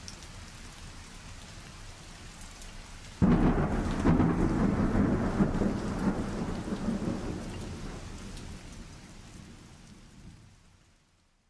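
Thunderstorm: rain hissing steadily, then a loud roll of thunder breaks in suddenly about three and a half seconds in and rumbles on, fading away to silence near the end.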